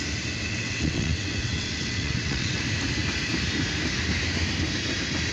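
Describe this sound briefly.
Union Pacific freight train's tank cars rolling past close by: a steady rumble of steel wheels on rail with a hiss above it, and a few louder clacks.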